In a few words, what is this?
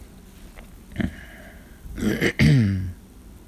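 throat clearing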